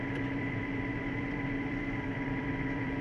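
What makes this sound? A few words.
tractor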